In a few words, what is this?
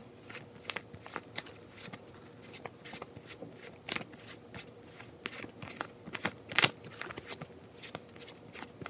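banknotes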